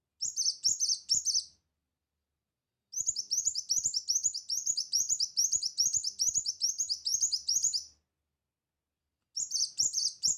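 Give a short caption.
Ruby-cheeked sunbird (kolibri muncang) singing: a few separate high, quick upward chirps.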